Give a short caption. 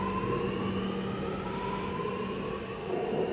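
Sydney Metro Alstom Metropolis train pulling away from the platform, its traction motors whining in several tones that climb in pitch as it accelerates.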